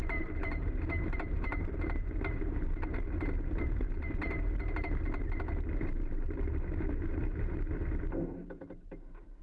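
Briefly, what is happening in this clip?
Ultralight aircraft's engine and propeller running steadily while it rolls and taxis over grass, with frequent small knocks.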